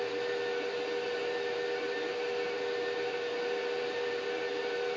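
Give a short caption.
Anycubic Vyper 3D printer running a print: a steady whir of its cooling fans and motors with a steady hum of a few held tones.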